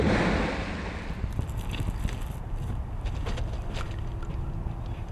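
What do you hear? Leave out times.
Footsteps crunching on shingle pebbles, many short sharp crunches, over wind on the microphone and small waves washing on the shore.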